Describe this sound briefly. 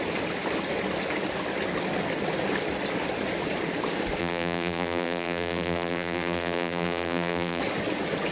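Steady running water of a small stream or brook, an even babbling rush with no breaks.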